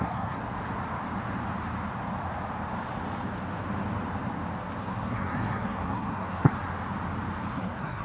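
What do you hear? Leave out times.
Crickets chirping in a steady, even pulse over a low outdoor murmur.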